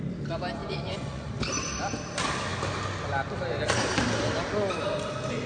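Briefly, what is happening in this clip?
Badminton doubles rally on an indoor court: sharp racket strikes on the shuttlecock and shoes squeaking on the court floor, with short gliding squeaks as players push off.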